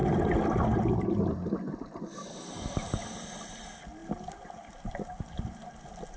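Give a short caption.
Scuba diver breathing through a regulator underwater.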